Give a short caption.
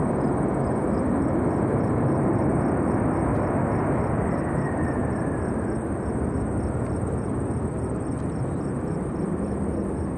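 Boeing 747 jet engines on the landing roll: a steady noisy rush that slowly fades.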